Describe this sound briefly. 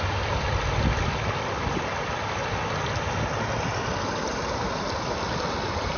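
Shallow river babbling over a rocky riffle, a steady rush of running water.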